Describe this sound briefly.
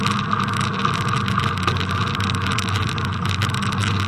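Steady rolling and rattling noise of a bicycle riding over packed snow, picked up by a camera mounted on the bike, with a few sharp knocks.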